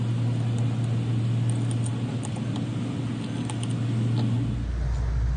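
Light, irregular metallic clicks and ticks of an Allen wrench turning polished stainless steel bolts loose on an aluminum box, over a steady low hum that drops lower about four and a half seconds in.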